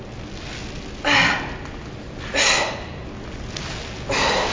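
A woman breathing hard with exertion during a sandbag triceps exercise: three short, sharp breaths, about a second and a half apart.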